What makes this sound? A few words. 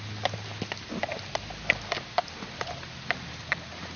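footsteps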